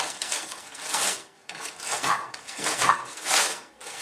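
Aluminium foil crinkling and rustling in several short bursts as it is pulled back from a roasting pan.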